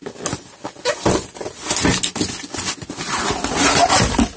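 Cardboard product box being handled and laid down: rubbing and scraping with a few sharp knocks, the loudest about one and two seconds in.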